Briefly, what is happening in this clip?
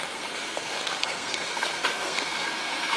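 Water rushing and splashing along the hull of a small sailing dinghy under way, with scattered brief slaps and knocks.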